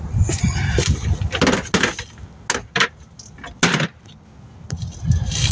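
Metal hand tools being picked up and handled: a string of irregular sharp metallic clinks and knocks.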